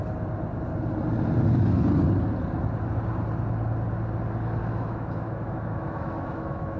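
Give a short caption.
East Lancs Omnidekka double-decker bus running.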